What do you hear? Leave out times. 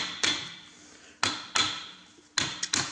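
A heavy hammer striking the steel housing plate on a Massey Ferguson 135 rear axle shaft, tapping it down over the new oil seal to seat it. About twenty sharp metal-on-metal blows in quick uneven bursts, each with a short metallic ring.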